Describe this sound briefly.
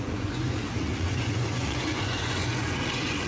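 Waratah electric multiple-unit train running into the platform.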